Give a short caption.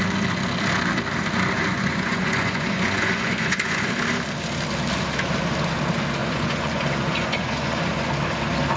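Vervaet Beet Eater 617 self-propelled sugar beet harvester at work, its engine and machinery running steadily and loudly.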